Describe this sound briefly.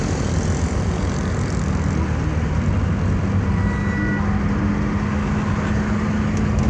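Steady road and engine noise of a moving car, heard from inside the cabin.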